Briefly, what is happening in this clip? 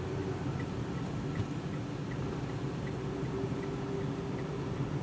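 Steady road and engine noise of a car driving, heard from inside the cabin.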